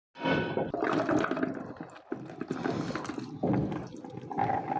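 Boiled chickpeas and their cooking water being poured from a metal pot into a plastic bowl: liquid splashing and sloshing as the chickpeas tumble in. It starts suddenly about a third of a second in.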